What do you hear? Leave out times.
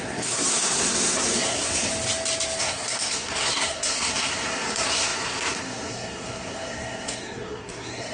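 Shark cordless stick vacuum running over crushed seashells. Its motor whine is steady, and hard shell fragments rattle up through it in repeated bursts.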